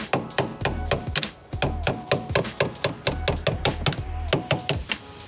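A small hammer tapping a screwdriver used as a drift, knocking the pivot pin out of a factory manual shifter assembly. It is a quick run of sharp metallic taps, about four or five a second, that stops about four and a half seconds in.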